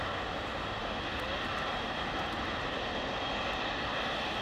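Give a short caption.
General Electric GE90-115B turbofans of a Boeing 777-300ER running at low taxi thrust: a steady jet noise with a faint, even high whine over a low rumble.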